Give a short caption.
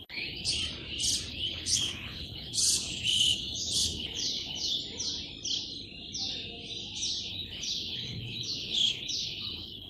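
Birds chirping and twittering in a dense, busy chorus. It is a looped recording.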